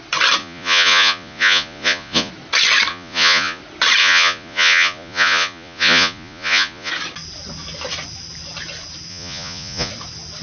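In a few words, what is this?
scraping tool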